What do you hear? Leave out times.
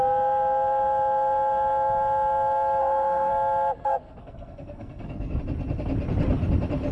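Narrow-gauge steam locomotive No.3 'Sir Haydn' running along the line, heard from the footplate.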